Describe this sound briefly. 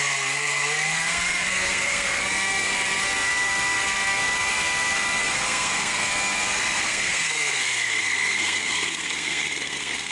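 Small 33cc two-stroke brush cutter engine, pull-started with a few ragged firings before it catches.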